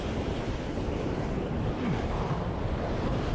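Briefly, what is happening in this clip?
Sea waves washing against a rocky shore, with wind buffeting the microphone.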